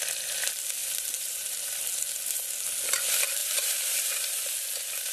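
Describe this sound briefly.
Oil and spices sizzling in an aluminium pressure cooker over a camping gas stove.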